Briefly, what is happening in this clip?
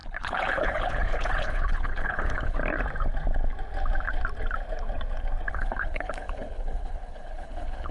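Trolling boat's engine and propeller heard underwater: a steady, even drone.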